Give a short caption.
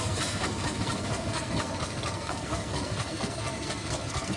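Class 50 diesel locomotive's English Electric V16 engine working hard as it pulls away, a steady drone with a high whine.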